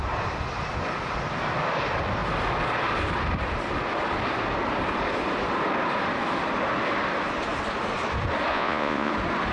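Boeing 787's GEnx jet engines running in reverse thrust during the landing roll, a loud steady rush. Wind buffets the microphone with low gusty rumbling underneath.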